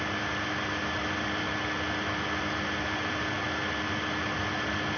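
Steady hiss with a few faint steady hum tones underneath, unchanging throughout: constant background noise of the recording.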